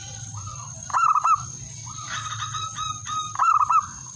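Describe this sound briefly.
Male zebra dove singing.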